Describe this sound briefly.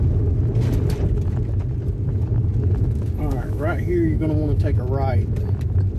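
Inside a car driving on a wet dirt road: a steady low rumble of tyres and road noise, made rough by the car's stiff sports suspension.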